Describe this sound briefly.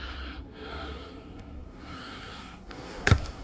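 A power tool's motor spins down after being switched off.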